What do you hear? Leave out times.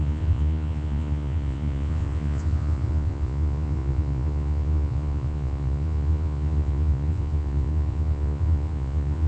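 Lennox 90% upflow gas furnace running, a steady low rumble.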